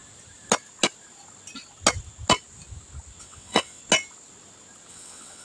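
Six sharp knocks of hard strikes, coming in three pairs with a little under half a second between the two knocks of each pair.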